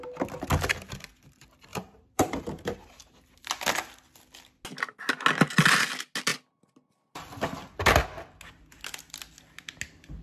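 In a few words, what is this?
handling noise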